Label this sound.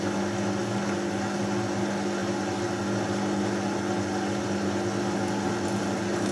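washing machine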